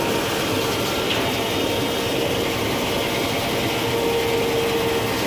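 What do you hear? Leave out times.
Steam-powered sawmill running, its circular saw blade cutting through a log: a steady, loud mechanical din with a sustained whine from the blade.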